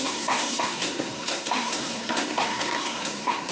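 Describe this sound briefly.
Push brooms swept and knocked on a hard sports-hall floor.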